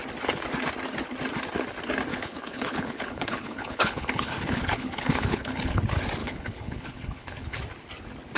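Mountain bike riding over a stony dirt track: tyres crunching over stones and dry leaves, with irregular clatter and knocks as the bike jolts over the rocks.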